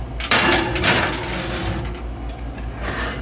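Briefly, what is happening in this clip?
A metal baking pan set down and slid onto a wire oven rack with a clatter and brief metallic scrape.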